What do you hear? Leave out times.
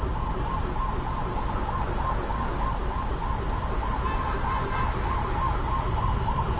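An emergency vehicle's siren with a fast, regular warble, growing louder over a steady low rumble of traffic.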